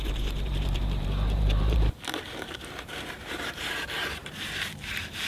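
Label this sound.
fillet knife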